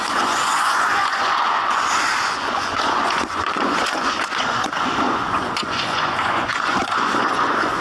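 Ice hockey skates carving and scraping on the rink ice, with sharp, irregular clacks of sticks and pucks.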